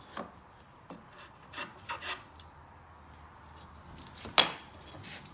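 Wood scraping and rubbing against wood in short, separate strokes as a small bevelled offcut is worked on the bench. One stroke about three-quarters of the way through is much louder and sharper than the rest.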